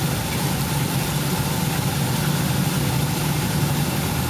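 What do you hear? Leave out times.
CA-3000 bubble vegetable washer running with onions in its tank: a steady machine hum with a hiss over it, the air blower and pump driving bubbles and rolling brushes through the water.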